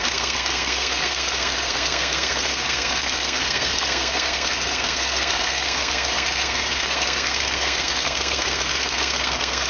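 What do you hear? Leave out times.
DC-3's radial piston engine idling steadily.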